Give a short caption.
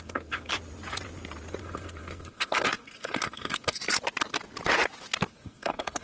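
Hands handling a 3D-printed plastic turntable base while the servo wire is pressed into its channel: faint scrapes and light clicks.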